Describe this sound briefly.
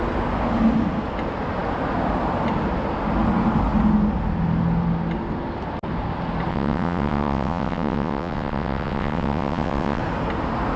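Steady roadway traffic from the multi-lane road alongside: a constant rush of tyres and engines, with several cars passing close by and swelling briefly louder.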